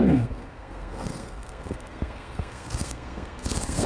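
A woman's short spoken 'tuh' falling in pitch at the very start, then faint soft crunching and rustling of footsteps in fresh snow.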